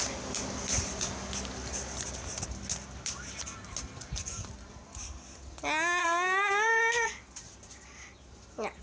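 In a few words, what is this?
voice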